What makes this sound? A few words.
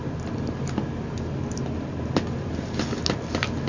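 kitten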